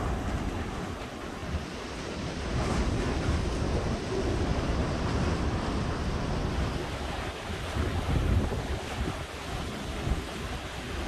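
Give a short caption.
Hurricane-force wind and driving rain in Hurricane Grace's eyewall: a loud, steady rush that swells and eases in gusts, with wind buffeting the microphone.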